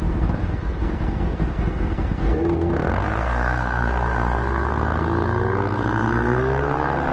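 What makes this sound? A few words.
motorcycle engine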